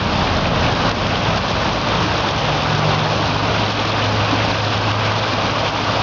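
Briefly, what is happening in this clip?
Fountain with several foaming aerated water jets splashing steadily into a round stone basin, a continuous rushing water noise.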